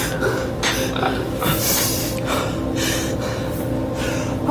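A woman crying in repeated gasping breaths, a short breath about every half second, over a faint steady hum.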